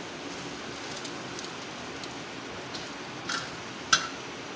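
An egg omelette sizzling steadily in oil on a flat tawa, with a metal spatula clicking sharply against the pan twice near the end as the omelette is turned.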